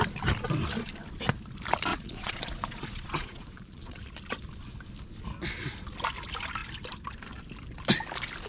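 Thick mangrove mud squelching and sucking as an arm is worked deep into a mudskipper burrow, with irregular short wet smacks.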